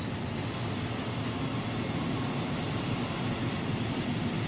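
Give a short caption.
A DR/DB class 219 twin-engine diesel-hydraulic locomotive hauling a train, heard from an open window just behind it: engine noise mixed with wheels on the rails and wind.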